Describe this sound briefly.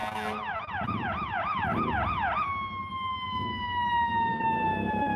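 Emergency vehicle siren.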